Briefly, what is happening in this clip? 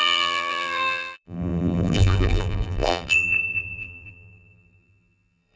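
Three cat meows, the third the longest and falling slightly in pitch.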